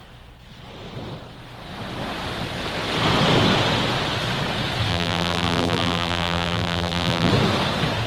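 Waves washing on open water, a soft rushing that swells and ebbs a few times, loudest in the middle.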